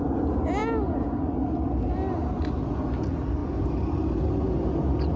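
A toddler making short, high-pitched wordless vocal sounds: an arching squeal about half a second in, a faint one midway, and a rising one near the end, over a steady low background hum.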